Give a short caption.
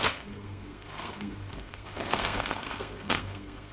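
Crumpled brown kraft packing paper crinkling and rustling in irregular bursts as a cat paws and pushes through it in a cardboard box.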